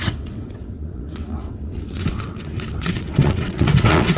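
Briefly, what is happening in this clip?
Rummaging through pantry packaging: packets crinkling and rustling, with scattered knocks.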